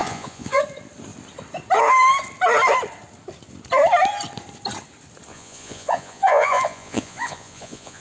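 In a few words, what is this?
dog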